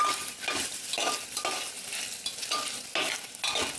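A steel spoon stirring and scraping around a metal pressure cooker, with repeated scrapes and clinks roughly twice a second, some ringing briefly. Under it, hot oil sizzles with mustard seeds and dried red chillies frying in it.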